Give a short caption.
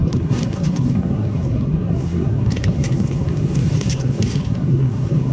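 Mercedes-Benz Conecto O345G articulated city bus's diesel engine idling steadily, an even low hum that does not change, with a few faint light ticks over it.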